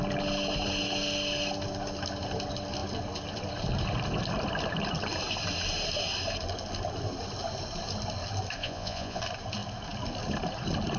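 Scuba diver breathing through a regulator underwater: a hissing whine of inhalation about half a second in and again about five and a half seconds in, over a steady crackle of exhaled bubbles.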